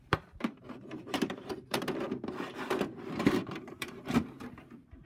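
VHS cassette handled and pushed into a VCR's loading slot: a run of plastic clicks, clatters and rubbing, busiest from about a second in and stopping just before the end.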